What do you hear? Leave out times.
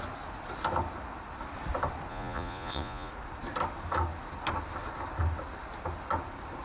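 Irregular light metallic clicks and taps of a spanner working a nut tight on a boiler's brass diverter valve.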